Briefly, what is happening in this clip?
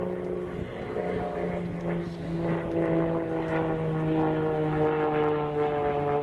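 Propeller-driven aerobatic aircraft's engine running in flight.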